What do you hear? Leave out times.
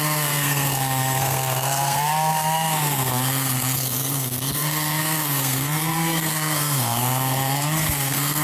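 RedMax 26cc Max Torque two-stroke string trimmer running at high throttle while cutting thick grass and weeds.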